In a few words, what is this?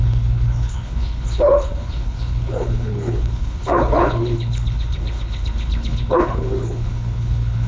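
dog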